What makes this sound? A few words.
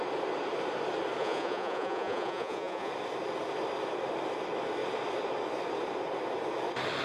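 truck engine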